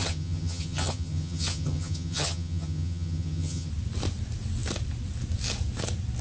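Foam football squishy toy being squeezed and kneaded by hand, giving faint, irregular soft crackles about once or twice a second.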